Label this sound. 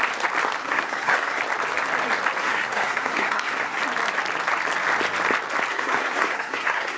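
applause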